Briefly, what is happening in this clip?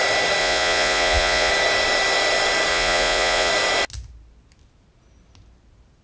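Handheld heat gun blowing hot air, a steady rush with a high whine, warming an earphone shell to soften the glue holding its drivers.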